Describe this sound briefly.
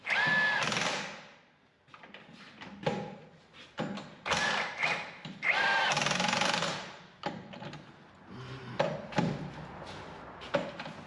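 Power torque wrench running lug nuts onto a truck wheel in about six bursts, each spinning up with a rising whine into a steady run.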